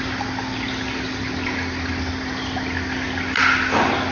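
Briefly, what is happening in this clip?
A faint steady hum.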